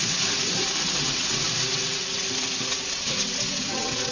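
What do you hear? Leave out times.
Whole garlic cloves sizzling in olive oil in a nonstick frying pan, with scattered clicks of stirring.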